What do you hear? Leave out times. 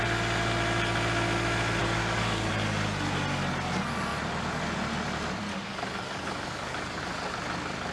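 Kubota L4701's four-cylinder diesel engine running as the tractor drives.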